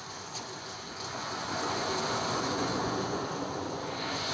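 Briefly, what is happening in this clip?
Car tyres hissing and splashing through standing water on a rain-flooded road, over steady rain.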